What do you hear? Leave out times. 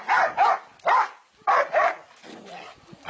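Dog barking repeatedly.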